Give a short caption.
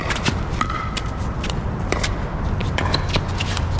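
Pickleball rally.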